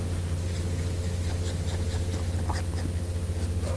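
A watercolour brush lightly dabbing and stroking on paper towel and paper, a few faint scratchy touches over a steady low electrical hum.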